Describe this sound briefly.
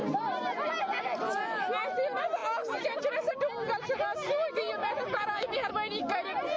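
Several women's voices, loud and overlapping throughout: crying out in grief and talking agitatedly over one another.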